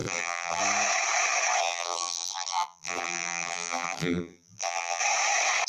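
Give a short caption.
Necrophonic ghost-box app playing through a phone: abrupt bursts of white noise and chopped radio-like voice fragments smeared with echo and reverb, about five bursts that start and stop sharply. A faint steady high whine sits in the gaps between bursts.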